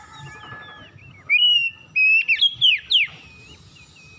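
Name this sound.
magpie-robin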